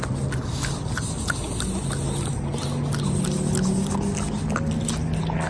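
French Bulldog chewing and crunching a raw bone-in chicken piece, a run of short irregular crunches and wet bites, over a low steady hum.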